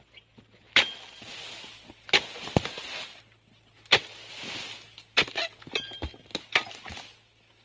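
Steel harvesting chisel on a long pole chopping into the bases of oil palm fronds. Three hard strikes, each followed by about a second of rustling as the fronds give way, then a quicker run of lighter knocks.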